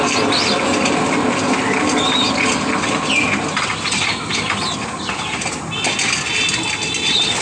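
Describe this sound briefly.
Flock of domestic pigeons feeding together on the ground: wings flapping now and then as they jostle, with pecking clicks and short high bird chirps.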